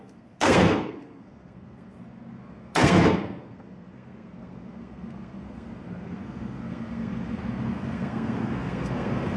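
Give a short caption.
A .308 Crusader Broadsword semi-automatic battle rifle firing about ten shots.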